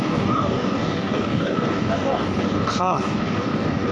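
A steady rumbling noise runs throughout, with a few short spoken words over it about half a second, two seconds and three seconds in.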